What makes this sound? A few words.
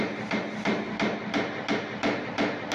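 tap-down punch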